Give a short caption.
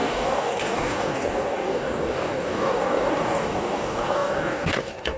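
Timber Axolotl longboard's urethane wheels rolling over asphalt in a steady rumble.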